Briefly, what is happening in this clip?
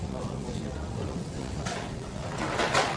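Low voices talking over a steady low hum, with scattered sharp clicks of metal tongs and scissors working beef on a charcoal grill.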